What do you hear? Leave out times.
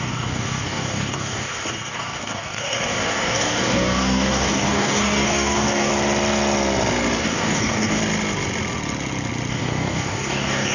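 A 1979 Johnson 9.9 hp two-cylinder two-stroke outboard motor running under way.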